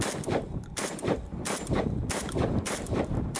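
Semi-automatic AK-pattern box-magazine shotgun fired in quick succession: about six shots, one every two-thirds of a second or so, each ringing out after the blast.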